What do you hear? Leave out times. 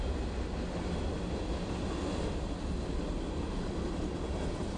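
Freight train's open-top hopper cars rolling past at close range: a loud, steady rumble of steel wheels on the rails.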